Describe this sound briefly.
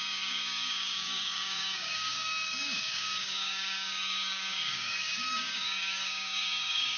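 Heavy hand-held electric power carving tool switched on.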